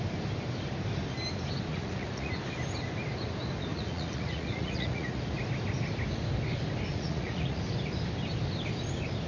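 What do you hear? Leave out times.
Birds chirping in quick runs of short, high notes, coming and going over a steady low rush of surf.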